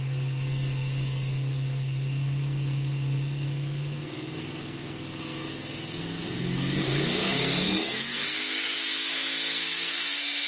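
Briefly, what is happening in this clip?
Car engine running on a chassis dynamometer.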